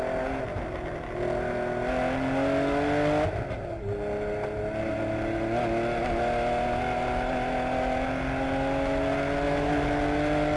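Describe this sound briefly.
1984 Porsche 911's air-cooled flat-six engine at racing speed, heard from inside the car's cabin.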